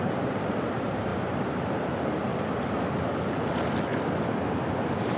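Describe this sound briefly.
Steady rush of river water pouring over a low dam, with a few short sharp knocks.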